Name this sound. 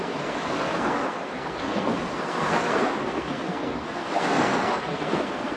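river water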